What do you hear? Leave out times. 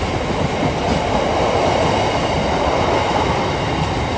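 Freightliner Class 66 diesel freight train passing.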